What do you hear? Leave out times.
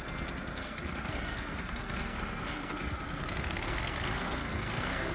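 Duromax XP23HPE 713cc V-twin mud-motor engine running loud, fitted with a Mikuni carburetor kit and twin stainless 420-style exhausts.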